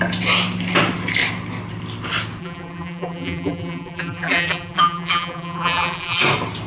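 Wooden chopsticks clinking and scraping against a small glass bowl while noodles are picked out and eaten from it, a scattered run of about a dozen short clinks, one of them briefly ringing. A faint low hum lies underneath.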